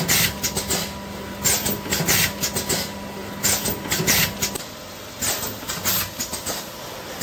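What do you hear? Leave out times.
Liquid sachet form-fill-seal packing machine running: its sealing and cutting jaws clack and release short hisses of air in a regular, repeating cycle.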